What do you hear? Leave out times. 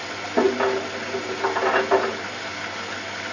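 Hotpoint Ultima WT960 front-loading washing machine on its final rinse with an empty drum: water sloshing and splashing as the drum turns, over a steady hiss, with occasional knocks.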